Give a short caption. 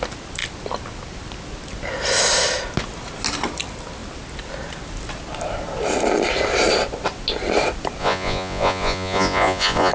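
Close-up eating sounds: chewing and crunching mouthfuls of rice mixed with crisp seasoned cucumber and braised kimchi, with wet mouth clicks and smacks.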